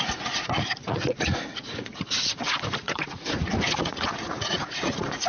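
Wooden panels being handled on a workbench: irregular knocks and scraping as the boards are set down and slid into place. The sharpest knock comes about a second in.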